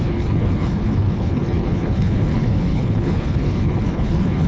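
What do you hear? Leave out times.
Steady low rumble of engine and airflow noise inside the cabin of a Boeing 777-300ER on final approach, with its GE90-115B engines running.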